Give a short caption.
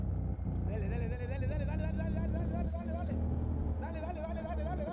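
Quad bike (ATV) engine running steadily under way on a dirt track, a constant low rumble, with voices shouting over it.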